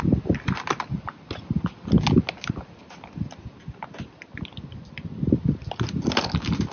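Wind buffeting the microphone in uneven gusts, with bursts of crackling from a foil-lined snack bag being handled, three clusters of sharp crinkles.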